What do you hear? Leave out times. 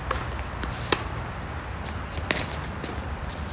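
Tennis rally on a hard court.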